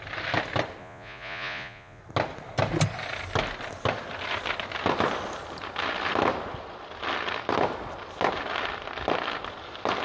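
Fireworks going off in the distance: a dozen or more sharp bangs at irregular intervals, some in quick pairs.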